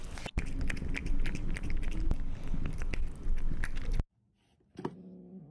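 Loud, crackly wet chewing and lip-smacking of a cat eating from a spoon, with dense clicks throughout, cutting off suddenly about four seconds in. After a short silence and a click, a cat starts a low, drawn-out growling yowl.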